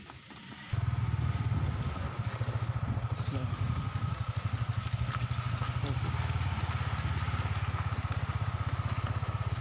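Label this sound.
motorcycle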